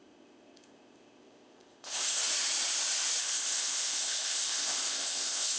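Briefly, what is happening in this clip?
A handheld abrasive cutoff wheel cutting through the steel of a car bumper reinforcement.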